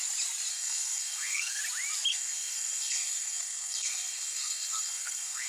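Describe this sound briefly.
Wetland ambience.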